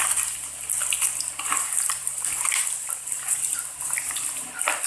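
A hand squishing and kneading raw chicken in a wet spice-and-mustard-oil marinade in a plastic container: irregular sticky squelches and small wet smacks. A steady low hum runs underneath.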